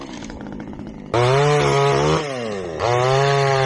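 Two-stroke chainsaw cutting branches from a downed tree: it idles briefly, then is revved to full speed twice, each burst about a second long, and the pitch falls each time the throttle is let off.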